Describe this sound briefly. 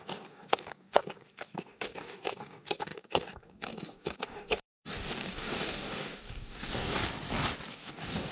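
Kangal shepherd dog lapping and gulping a wet mash of barley flour and soaked bread from a bowl: a quick, irregular run of wet clicks and slurps.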